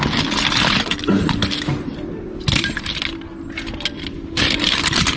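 Small hard-plastic toys and loose parts clattering and clicking against each other as hands rummage through a pile. It comes in a few bursts with short lulls between.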